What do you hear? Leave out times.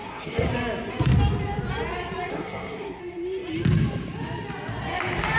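Indoor soccer ball thudding at irregular intervals as it is kicked and knocked off the arena boards, several times.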